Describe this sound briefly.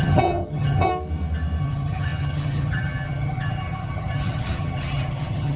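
Canadian Pacific GP20C-ECO diesel locomotive rumbling past at low speed with a steady, pulsing engine beat.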